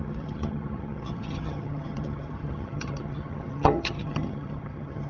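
Scattered light clicks and one sharper metal knock about three and a half seconds in, with a brief ring after it, as tools and parts are handled while the oil filter is taken out of a tiller engine.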